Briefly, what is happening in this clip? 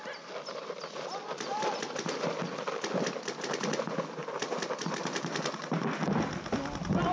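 Paintball markers firing rapid strings of shots during a game.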